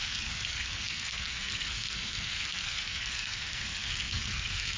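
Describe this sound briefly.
Steady gentle rain falling on a lake, a constant hiss with many individual drops ticking sharply on top, and a low rumble of distant thunder underneath.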